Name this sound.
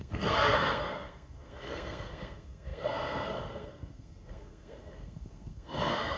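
breathing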